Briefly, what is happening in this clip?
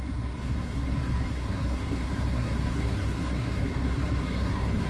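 Fuso truck's diesel engine running steadily at idle, powering the hydraulic boom crane as it hoists a date palm trunk, with a faint steady whine over the engine note.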